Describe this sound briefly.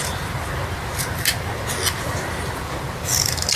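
Whittling knife paring thin shavings off a small alder-wood carving: short, faint, crisp cuts at irregular intervals, about a dozen in all.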